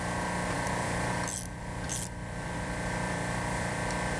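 Steady hum of running machinery, with two short metallic clinks of a tool against metal about a second and a half and two seconds in.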